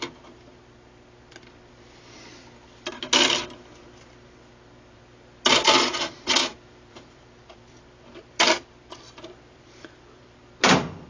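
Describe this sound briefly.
Scattered clicks and short plastic clatters as CDs are set into and moved on the plastic disc carousel of a Panasonic SL-PC394 5-disc CD changer.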